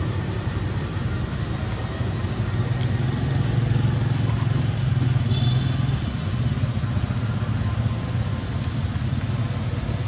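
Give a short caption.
A steady low rumble of an engine running, even in level throughout.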